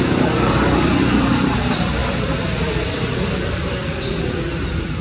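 A bird calling three times, about two seconds apart: each call is a short, high note that dips and then rises in pitch. It sounds over a steady background hiss.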